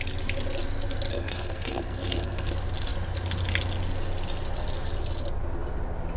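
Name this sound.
water tap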